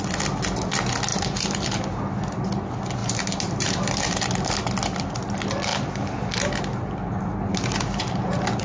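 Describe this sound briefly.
Crinkling and crackling of Pokémon TCG foil booster-pack wrappers being handled and slit open with a pen-style blade, full of small crackles and clicks. A steady low hum runs underneath.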